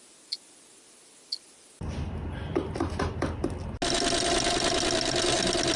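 A few faint ticks about once a second, then scissors snipping several times in quick succession through paper. About four seconds in, a sewing machine starts stitching: a steady run with fast, even needle clicks, the loudest sound here.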